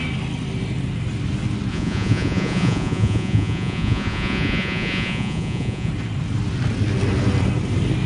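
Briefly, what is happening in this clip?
Two zero-turn riding mowers running steadily at high throttle, their blades cutting tall, dry overgrown grass.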